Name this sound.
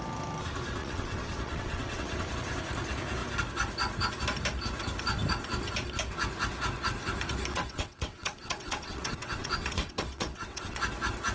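power hammer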